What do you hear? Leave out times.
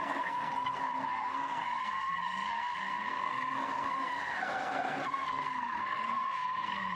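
Toyota Tacoma X-Runner's V6 held at high revs while the rear tyres squeal without a break through continuous donuts.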